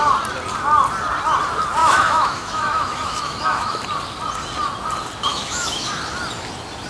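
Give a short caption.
Birds calling in a park: a continuous chatter of short chirps.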